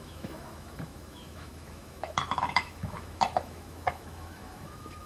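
Light clinks of a teaspoon against small glassware, a tea glass and a little glass dish of jam: a quick cluster of clinks about two seconds in, then a few single ones.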